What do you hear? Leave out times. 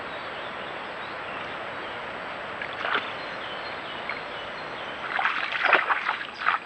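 Trail-camera forest ambience with a steady hiss.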